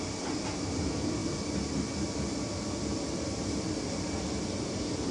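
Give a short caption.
MTR Kwun Tong Line M-Train (set A113/A130) running between stations, heard from on board.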